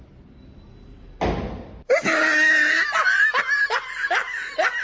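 A person laughing hard in rapid high-pitched bursts, about three a second, starting about two seconds in after a short rush of noise.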